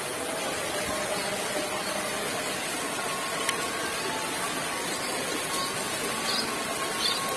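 Steady rush of a shallow stream flowing over rocks, with a few faint high chirps near the end.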